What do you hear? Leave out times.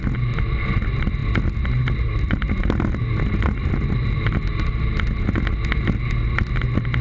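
Segway personal transporters riding over a rough dirt and gravel track: a heavy rumble of wheels and vibration, with a steady high whine.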